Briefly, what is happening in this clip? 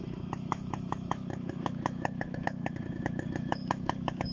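Yamaha RX two-stroke single-cylinder motorcycle engine running with a fast, even popping pulse as the bike rides over a gravel track.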